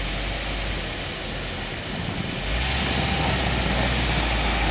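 UAZ Patriot's engine running under load as the SUV sits bogged in deep snow trying to drive out. The revs ease off about two seconds in and pick up again a moment later.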